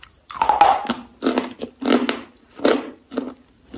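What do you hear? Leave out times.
Close-up mouth sounds of a person eating a hard pink bar.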